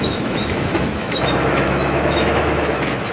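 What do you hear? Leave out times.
Ford F-350's 7.3 L Powerstroke diesel running as the truck camper rolls along a gravel road, with a steady low engine tone under tyre and road noise. The sound changes abruptly a few times.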